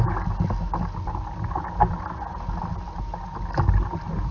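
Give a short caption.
Seawater splashing and lapping against the bow of a Hobie fishing kayak moving through choppy water, swelling and easing irregularly, over a steady low rumble.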